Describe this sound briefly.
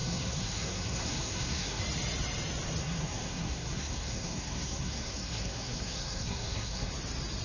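Steady low traffic rumble and hiss from the street.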